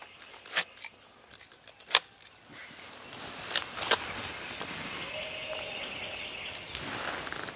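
Footsteps crunching through dry leaf litter as hunters creep through the woods, with a few sharp twig snaps and clicks in the first half and steadier rustling of leaves and clothing after that.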